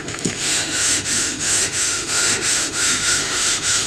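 Chalk writing on a blackboard: a faint run of short scratchy strokes, about two or three a second.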